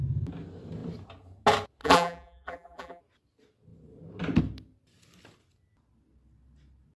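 Handling sounds at a desk: a low rumble at first, then two sharp clicks about one and a half seconds in, followed past halfway by a desk drawer being pulled open with a knock.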